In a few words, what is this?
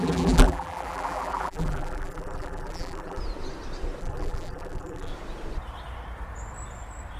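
sliding door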